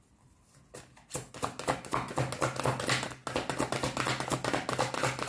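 A deck of oracle cards being shuffled by hand: a quick run of light card clicks that starts about a second in.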